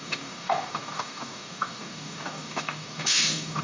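Small plastic cable connectors clicking and wires rustling as wire harnesses are plugged back into an LED TV's main board: scattered light clicks, with a short rustle about three seconds in that is the loudest sound.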